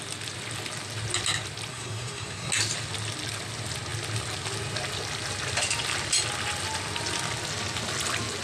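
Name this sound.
pouring water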